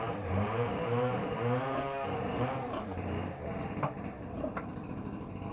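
An engine running nearby, its pitch rising and falling, with two sharp clicks about four and five seconds in.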